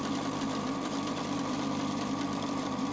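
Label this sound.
hot air station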